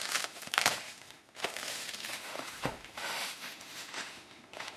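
Clear plastic shrink-wrap crinkling in irregular crackles as it is pulled off a cardboard trading-card booster box, with a short pause about one and a half seconds in.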